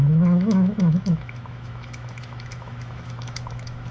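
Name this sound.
cat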